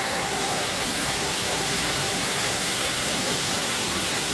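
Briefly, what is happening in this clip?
71-911EM "Lvyonok" low-floor tram approaching on its rails: a steady rumble and hiss.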